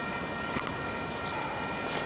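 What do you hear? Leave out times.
Steady high-pitched ringing of a railroad crossing warning bell as a train approaches.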